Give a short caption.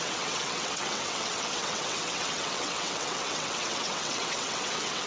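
Steady rain falling, an even hiss with fine patter of individual drops, unchanging throughout.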